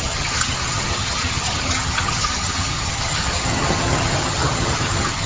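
Steady high-pitched buzz of cicadas in the trees, over a low rumble, with a short chirp near the end.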